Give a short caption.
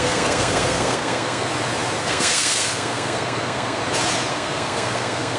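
Continuous loud rushing hiss.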